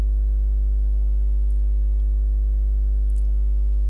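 Steady low electrical hum with a ladder of evenly spaced overtones, unchanging throughout, with a faint high-pitched whine above it.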